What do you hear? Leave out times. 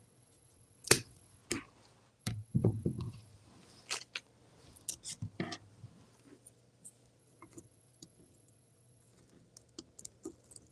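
Poly burlap mesh crinkling and rustling as petals are handled and pressed into a wreath form, with scattered sharp clicks and short scrapes.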